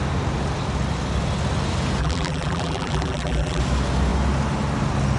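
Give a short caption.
Vehicle engines idling: a steady low hum that holds level throughout, with no revving.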